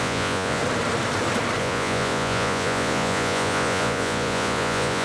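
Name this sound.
engine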